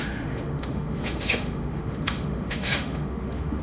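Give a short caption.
Close-miked eating sounds: scattered wet smacks, sucks and tongue clicks as braised tuna eyes are sucked and chewed.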